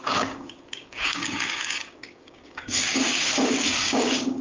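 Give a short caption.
Aluminium foil crinkling and rustling while hands press and shape dough over a foil-covered plate. It comes in several noisy bursts with short silent gaps between them.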